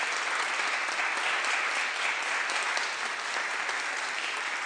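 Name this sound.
audience applause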